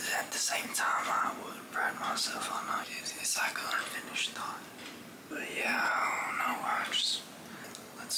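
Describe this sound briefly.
A man whispering close to the microphone, in phrases with short pauses between them.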